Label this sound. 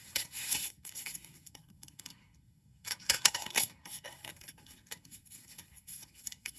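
plastic pouch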